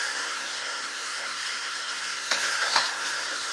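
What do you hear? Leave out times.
Chicken pieces sizzling as they fry in hot oil over a high flame, with a spatula stirring and scraping them against the pot now and then.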